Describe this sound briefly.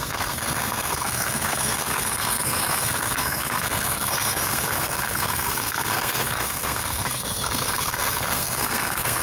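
Plastic toy army jeep rolling over sandy ground: a steady hissing, rattling noise from its wheels and gears on the sand, with a few small clicks.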